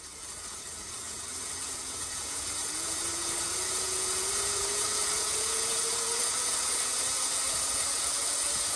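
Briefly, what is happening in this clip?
Electric pit bike's hub-free chain-drive motor, a 48-volt E&C upgrade kit on a Razor MX, winding up in a run-up.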